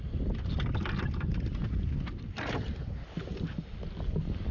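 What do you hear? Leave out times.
Wind buffeting the microphone on a small open boat, a steady low rumble, with scattered short knocks and rustles from handling a fish and knife on the deck.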